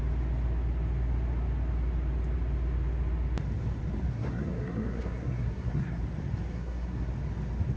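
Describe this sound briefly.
A motor running with a steady low rumble.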